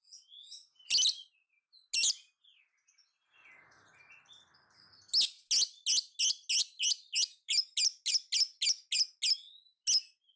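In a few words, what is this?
lovebird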